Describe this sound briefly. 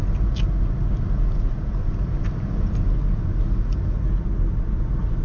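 Steady low rumble of engine and road noise inside the cabin of a Honda Brio driving at an even pace in third gear, with a few faint clicks.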